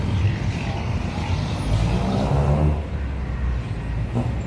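Street traffic: motor vehicle engines running with a steady low rumble and road noise.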